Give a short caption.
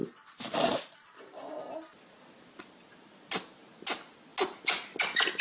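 Female eclectus parrot sneezing over and over: about seventeen short, sharp sneezes in quick succession.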